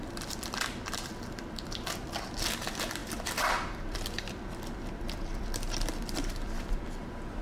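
Foil trading-card pack being torn open and crinkled in the hands, a run of crackly rips with the loudest about three and a half seconds in, followed by fainter crinkles as the wrapper is pulled off the cards.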